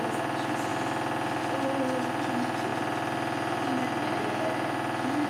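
Hoover H-Wash 300 washing machine spinning its drum at high speed, with the display set to 1600 rpm: a steady motor whine and drum hum with a fine, fast pulsing that does not change.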